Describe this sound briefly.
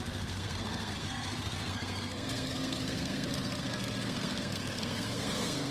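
Motorcycle V-twin engines idling together.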